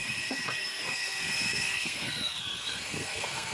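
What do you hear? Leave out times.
Electric fishing reel's motor whining as it winds in line on a hooked fish.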